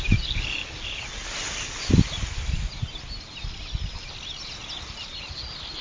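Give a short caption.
Outdoor shore ambience: wind buffeting the microphone in low gusts.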